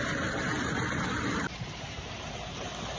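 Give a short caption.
Water gushing from a tubewell's outlet pipe and splashing into a brick tank, a steady rushing splash.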